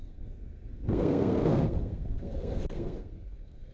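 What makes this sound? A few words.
wind noise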